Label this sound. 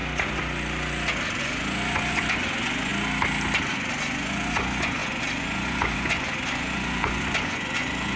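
drilling rig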